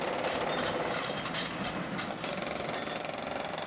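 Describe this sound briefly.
Loud, continuous noise of track-construction machinery and power tools working on rails and ties, changing abruptly several times.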